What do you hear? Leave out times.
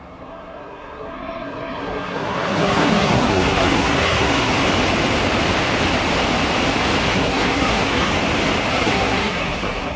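Tokaido Shinkansen 700 Series high-speed train passing at speed without stopping.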